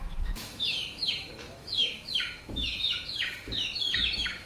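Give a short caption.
Birds chirping in a dense, rapid run of short high chirps.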